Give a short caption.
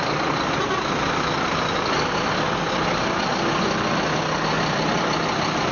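Heavy truck diesel engines, a DAF XF and Scania tractor units, running steadily at low speed as the trucks drive past one after another.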